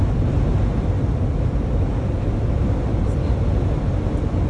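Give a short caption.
Steady drone of engine and tyre noise heard inside a Toyota van's cabin while it drives along a highway, mostly low rumble, at an even level throughout.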